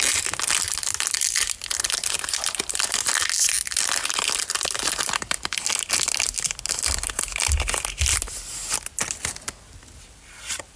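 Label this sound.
booster pack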